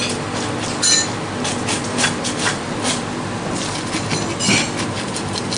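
Knife blade scraping the scales off a whole sea bass on a plastic cutting board: a run of short, irregular scraping strokes.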